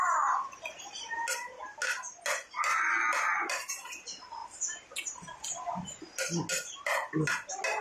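A metal spoon clinking and scraping against a plate as rice is scooped up, in a string of sharp, irregular clicks.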